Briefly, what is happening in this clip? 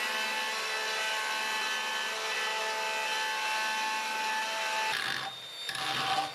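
Belt grinder running with a steel pommel pressed against the belt. After a cut come a series of short grinding strokes and a steady high whine from a handheld rotary tool with a burr shaping the steel wolf-head pommel.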